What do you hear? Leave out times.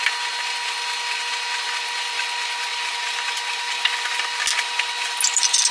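Kitchen handling sounds: soft rustles and knocks over a steady electrical hum for the first part.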